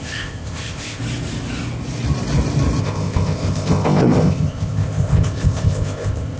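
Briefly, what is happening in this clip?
Tap water running into a stainless steel kitchen sink as sardines are rinsed and cleaned by hand.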